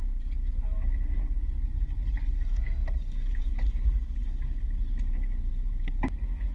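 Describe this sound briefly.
Steady low rumble aboard a fishing boat on the ocean.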